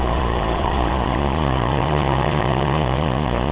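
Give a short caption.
Light aircraft's piston engine and propeller running at taxi power, heard from a camera under the wing.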